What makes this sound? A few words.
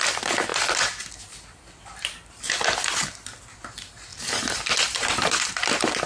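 plastic bag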